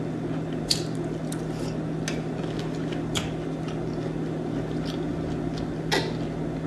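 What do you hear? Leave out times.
Close-miked mouth sounds of eating soft seafood in sauce: wet chewing and lip smacks.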